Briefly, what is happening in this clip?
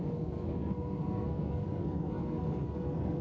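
Airbus A321's jet engines spooling up for takeoff, heard from inside the cabin.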